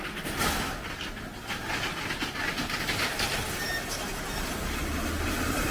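Luggage wheels rolling and rattling over a hard floor, a quick run of irregular clicks and clatters. A low hum comes in about five seconds in.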